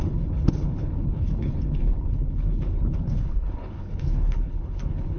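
Car driving at moderate speed, its road and engine noise heard from inside the cabin as a steady low rumble, with frequent small rattling clicks from the interior.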